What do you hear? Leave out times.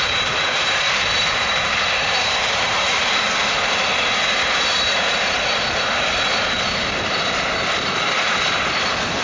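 Jet airliner's engines running as it taxis out: a loud, steady rush with a constant high whine.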